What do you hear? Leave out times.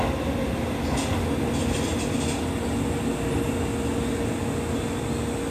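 Seibu 30000 series electric train running at steady speed, heard from the front of the train: the even rumble of wheels on rail with a steady hum.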